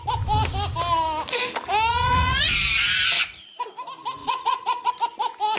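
Very high-pitched laughter in quick short notes, about four a second, swelling into one long rising squeal midway before the quick laughs resume.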